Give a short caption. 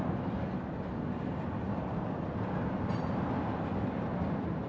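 Railroad tank cars of a freight oil train rolling past, with a steady rumble and rolling noise of steel wheels on rail.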